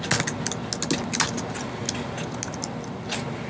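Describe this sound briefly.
Typing on a computer keyboard: faint, irregular key clicks in short runs, with pauses between them.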